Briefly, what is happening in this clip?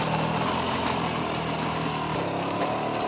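The engine-driven hydraulic power unit of DARPA's LS3 four-legged pack robot runs with a steady mechanical drone as the robot walks. Its pitch and loudness jump several times through the stretch.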